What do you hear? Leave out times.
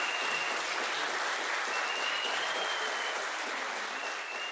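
Audience applauding: dense, steady hand-clapping.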